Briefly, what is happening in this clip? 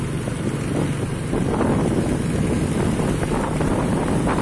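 Motorcycle engine running while riding along a road, with wind rushing over the microphone.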